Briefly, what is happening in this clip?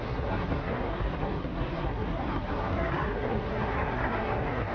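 Wind rushing over the microphone of a sportbike cruising at steady highway speed, with the motorcycle engine running underneath at an even pitch.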